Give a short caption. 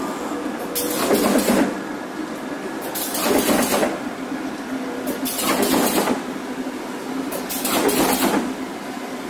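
Automatic carton partition assembly machine running in its work cycle.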